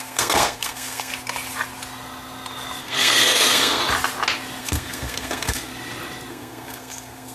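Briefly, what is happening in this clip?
Sheet-metal cassette holder of a Sony CCD-TRV128 Hi8 camcorder being pressed and worked by hand, giving many small clicks and rattles.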